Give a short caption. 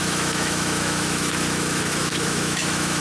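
A steady machine hum with a low, even drone.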